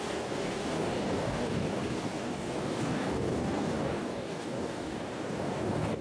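Ocean waves surging and crashing, a continuous rush that starts abruptly, swells about halfway through and cuts off sharply near the end, leaving a fainter, duller rumble of sea beneath.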